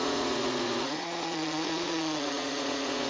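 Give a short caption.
Hitachi 12-volt hammer drill boring into a lump of concrete with a masonry bit: a loud, steady motor whine whose pitch sags under load a couple of times.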